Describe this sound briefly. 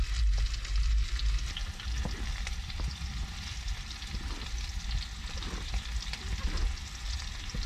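Knife slicing mushrooms on a wooden board.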